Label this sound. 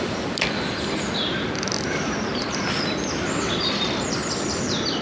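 bird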